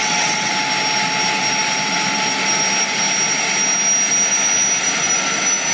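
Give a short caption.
A 1950s Budworth jet engine running loud, with a high turbine whine over a dense rush of noise.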